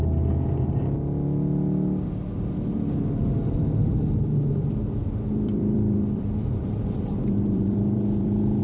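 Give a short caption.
Engine of a VW Golf VII R, a turbocharged 2.0-litre four-cylinder, heard from inside the cabin while driving.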